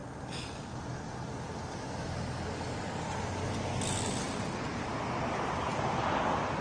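Road traffic noise: a steady low hum that grows louder toward a peak about six seconds in, with two brief high hisses.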